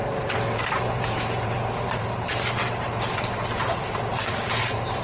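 Pages of a paper planner being turned and handled: scattered light rustles and soft taps over a low steady hum.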